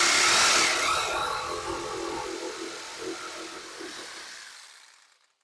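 Corded jigsaw running and cutting a round disc out of a small wooden scrap, its blade stroking with a buzzing rattle. The noise is loudest at first, then slowly fades as the cut finishes and stops a little before the end.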